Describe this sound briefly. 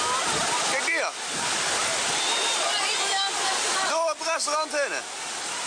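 Tsunami surge rushing inland as a steady wash of water noise, with people shouting over it throughout.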